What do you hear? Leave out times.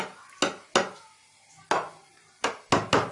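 A spoon knocking against a metal baking tray while macaroni is spread and pressed into it: about eight sharp knocks, the last four in quick succession.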